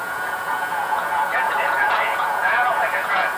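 Cockpit voice recorder playback: faint, thin-sounding voices of the flight crew, with a steady cockpit background noise under them, during the takeoff roll.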